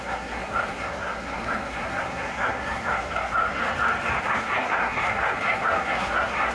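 O gauge model triplex steam locomotive running on the layout, its onboard sound system giving a steady chuffing of about three chuffs a second over the rolling noise of the train.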